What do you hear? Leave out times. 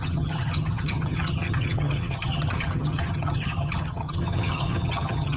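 Great Pyrenees–Anatolian puppies eating dry kibble from a plastic lid: faint, irregular crunching and chewing clicks with snuffling, over a steady low hum.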